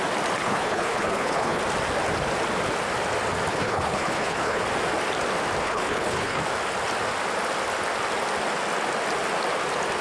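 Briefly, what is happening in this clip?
River water flowing over rocks in a shallow run, a steady rushing.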